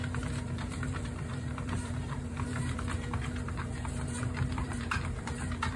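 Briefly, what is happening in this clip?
Treadmill running with a steady motor hum, under a quick irregular patter of light clicks from a dog's paws and nails on the moving belt.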